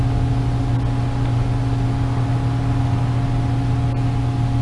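Steady low hum with a few faint steady tones above it from a powered-up Bridgeport EZ Trak DX II CNC vertical mill standing with its spindle stopped.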